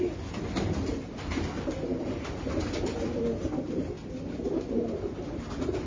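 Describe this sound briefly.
Domestic loft pigeons cooing, many calls overlapping into a continuous low murmur.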